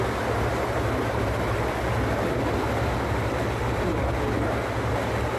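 Floodwater from an overflowing creek rushing across a paved street, a steady even rush of moving water.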